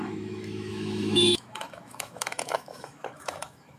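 A steady low hum that cuts off abruptly about one and a half seconds in. After it come faint scattered clicks and crinkles of a hand working rice out of a foil tray onto a banana leaf.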